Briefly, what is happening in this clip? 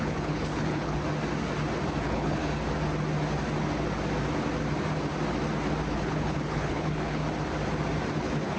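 Loud steady machine hum with a constant hiss, holding one low pitch without change.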